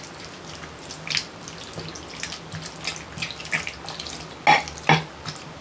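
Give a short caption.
A wooden spoon stirring raw chicken in a soy sauce and flour marinade in a glass bowl: soft wet clicks and squelches, broken by a handful of sharp taps of the spoon against the glass.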